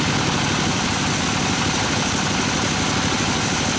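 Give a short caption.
Sawmill band saw running and cutting through a gmelina log.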